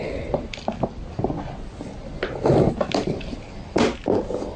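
Clear plastic clip-lock box handled with gloved hands, its lid pressed down and latched shut: a few faint clicks and knocks of plastic, the sharpest click about four seconds in.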